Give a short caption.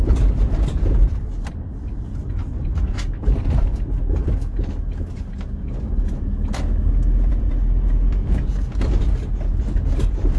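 Ford Transit van's engine and road noise heard from inside the cab while driving, a steady low rumble whose loudness rises and falls, with a few brief knocks.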